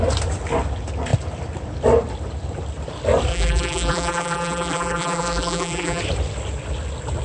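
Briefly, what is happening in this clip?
Shallow forest brook trickling over stones, faint and steady.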